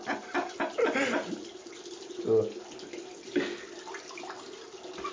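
Water running steadily from a tap, with a few short bursts of a person's voice over it.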